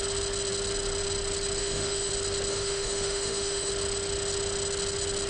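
Steady electrical hum, a single unchanging tone over a faint hiss.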